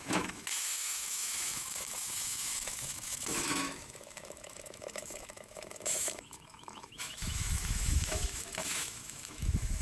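Hissing and sizzling from a Turkish double teapot on a hot wood stove, loudest at first and fading over a few seconds. Near the end come two low rumbling bursts.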